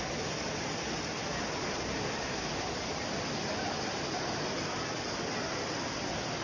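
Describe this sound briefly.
Trevi Fountain's water cascading over its rock ledges into the basin: a steady, even rushing, with the faint murmur of a large crowd mixed in.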